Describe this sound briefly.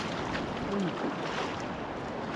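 Shallow river water rushing and splashing as a wading person lifts a cast net, heavy with water, up out of the stream.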